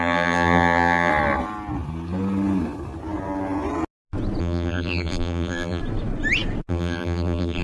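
Highland cattle mooing: one long, loud call, then a lower second call. After a sudden break, short high chirps from a small bird sound over a steady hiss.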